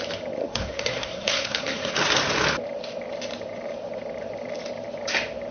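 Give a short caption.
Crisp crust of freshly baked baguettes crackling and crunching as they are handled and broken apart by hand, over a faint steady hum.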